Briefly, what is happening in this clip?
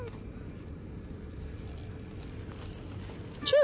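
Stray cats meowing repeatedly while waiting to be fed, about eight short meows in all.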